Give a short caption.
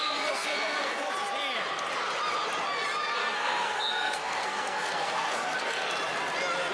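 Arena crowd chatter: many voices talking over one another at a steady level, with a few brief high tones now and then.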